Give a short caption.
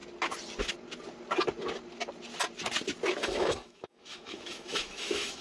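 Hands working on an electric scooter's wiring and plastic parts.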